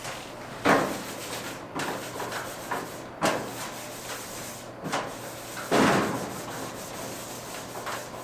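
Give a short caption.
Irregular knocks, clacks and light rubbing of items being handled and set down on hard surfaces while storage is cleared out, with several louder knocks spread through.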